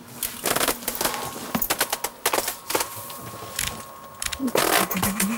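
Irregular clicking, crackling and rustling of hands, clothing and tackle as fishing line is pulled up by hand through an ice hole after a bite.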